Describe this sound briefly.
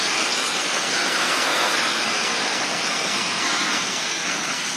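Snowbirds' CT-114 Tutor jets.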